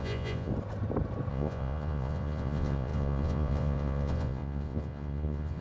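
Auto-rickshaw's small engine running steadily while under way, heard from inside the open cab, with the body and frame rattling and clicking over the road.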